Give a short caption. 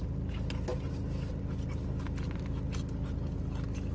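A person chewing and biting into a sandwich close to the microphone: scattered small clicks and crackles.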